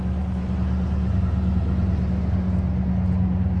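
Toyota Tundra's 5.7-litre V8 idling steadily, heard from the exhaust at the rear of the truck and getting a little louder about a second in.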